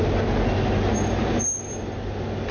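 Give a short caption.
Electric chain hoist lifting a loaded steel crate.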